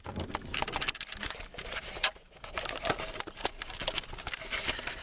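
Handling noise on a camcorder's microphone: irregular rubbing, crackling and tapping as the camera is gripped and moved.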